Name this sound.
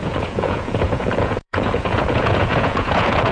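film noise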